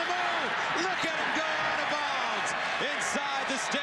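A man's voice commentating over steady stadium crowd noise.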